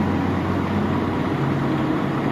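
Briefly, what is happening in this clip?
Diesel engine of a DAF XF 510 truck idling steadily.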